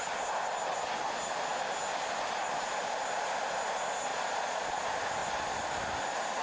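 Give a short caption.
The Rolls-Royce Avon turbojet of a BAC Lightning F.6 running steadily on the ground, with only one of the jet's two engines lit and no afterburner.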